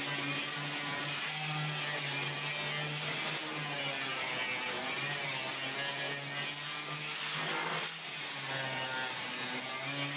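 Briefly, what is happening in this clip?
Electric angle grinder with an abrasive disc grinding and sanding the steel floor of a pickup truck bed: a continuous grinding that dips briefly a few times as the disc shifts on the metal.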